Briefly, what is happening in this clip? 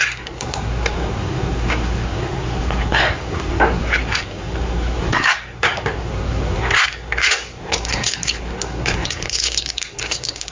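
Close handling noises: rustling cloth and a run of small clicks and taps as a small plastic bottle is handled.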